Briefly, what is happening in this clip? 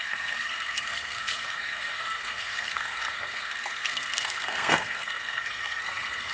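Water splashing as wet clothes are rinsed and wrung out over a plastic tub at a hand pump. Under it runs a steady high-pitched drone.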